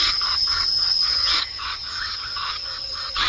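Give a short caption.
Tree frogs calling: a rapid, irregular series of sharp clicks.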